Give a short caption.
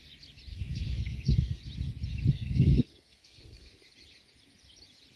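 Small birds chirping and twittering, with several low rumbling gusts in between.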